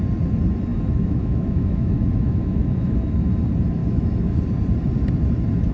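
Airliner cabin noise on final approach to landing: a steady low rumble of the engines and the airflow heard from inside the cabin.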